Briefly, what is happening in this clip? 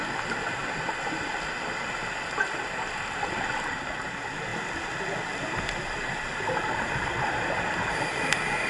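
Underwater ambience through a dive camera's housing: a steady hiss with scattered sharp clicks and knocks, and scuba regulators exhaling bubbles a few times.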